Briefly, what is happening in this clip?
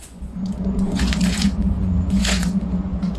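Crisp-crusted bread being handled with gloved hands gives a scatter of light rustles and crackles.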